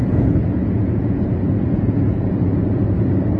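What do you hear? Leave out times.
Steady road and engine noise heard from inside a vehicle travelling at speed along a highway.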